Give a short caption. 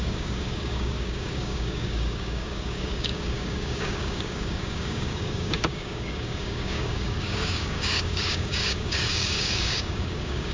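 Steady low rumble of a running vehicle engine.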